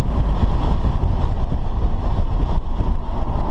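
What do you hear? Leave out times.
Cabin sound of a BMW F10 sedan driven hard on a race track: the engine running under load, with a steady rumble of road and wind noise.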